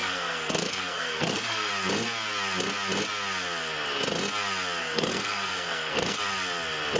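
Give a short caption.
Two-stroke Honda CR dirt bike engine, freshly kickstarted for its first start of the year, revved in quick repeated blips.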